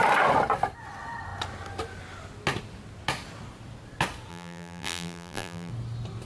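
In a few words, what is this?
chopping wood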